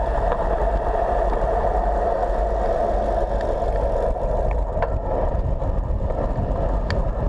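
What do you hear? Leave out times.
Steady rush of wind over a handlebar-mounted camera on a road bike descending at speed, with a deep rumble and the hum of tyres on asphalt. Now and then a faint click from a bump in the road.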